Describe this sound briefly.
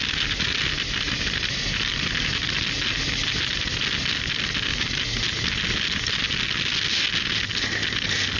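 Wind rushing and buffeting over the microphone of a moving motorcycle, a loud steady hiss full of small irregular crackles, with the motorcycle's engine as a low hum underneath.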